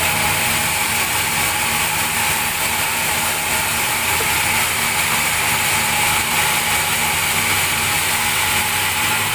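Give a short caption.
Large band sawmill running steadily as its blade cuts lengthwise through a big log: a continuous hiss of sawing over the machine's low hum.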